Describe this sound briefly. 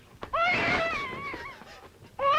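A cat meowing: three drawn-out meows that rise and fall in pitch. The last meow is faint.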